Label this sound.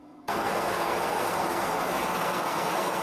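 hammer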